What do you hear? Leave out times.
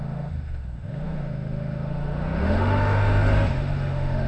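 Yamaha MT-07's parallel-twin engine running while the bike is ridden along a gravel track.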